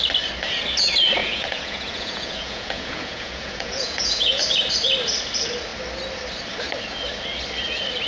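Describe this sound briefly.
Garden birds singing: repeated bright chirps and trills in clusters, with scattered sharp clicks and knocks among them.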